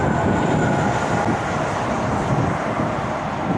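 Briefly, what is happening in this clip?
Jet engines of a twin-engine Cathay Pacific airliner at takeoff power as it climbs away.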